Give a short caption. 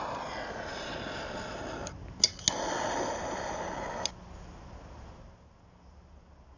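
Handheld butane torch lighter clicked on.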